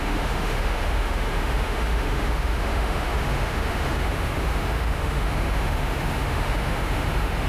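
Steady, loud rushing noise with a low rumble underneath, unchanging throughout.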